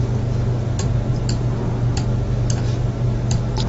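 Computer mouse buttons clicking, about eight faint, irregularly spaced clicks as strokes are drawn, over a faint steady low hum.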